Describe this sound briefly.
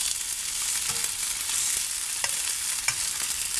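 Food sizzling in hot oil in a frying pan on a camp gas stove.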